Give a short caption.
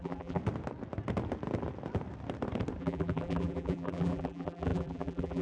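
Aerial firework shells bursting in a dense, unbroken barrage: many rapid bangs and crackles overlapping, with no let-up.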